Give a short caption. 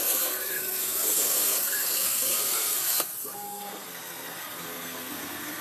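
CNC plasma cutting torch hissing as it cuts through steel sheet. It fires in four bursts with quieter gaps between.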